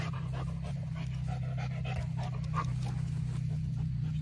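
A dog panting, over a steady low rumble.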